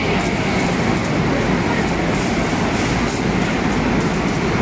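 Wire shopping cart rolling over a tiled floor: a steady rumble from the wheels with faint repeated clicks and rattles.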